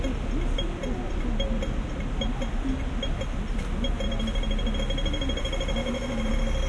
Causeway Bay traffic 2022-05-03 21.17.14 T011 In1
Standing between Sogo and 美珍香 in Causeway Bay, Hong Kong. Recorded with Sennheiser AMBEO Smart Headset.
Hong-Kong, Binaural, field-recording